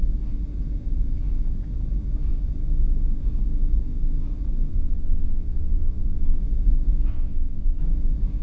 Buckley Building, Headington Rd, Oxford, UK - Wellbeing Centre Meditation
A 20 minute meditation in the quiet/prayer room of the Wellbeing Centre at Oxford Brookes University (Pair of Sennheiser 8020s either side of a Jecklin Disk recorded on a SD MixPre6).
14 September 2017, 12:15